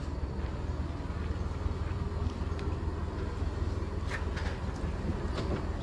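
Long-tail boat engine running steadily with a low, rough hum, with a few light knocks partway through.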